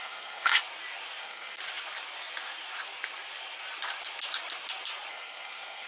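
Small sharp plastic clicks and taps as a Lenovo A369i phone's battery and back cover are fitted by hand, with a quick run of clicks about four seconds in as the back cover snaps into place.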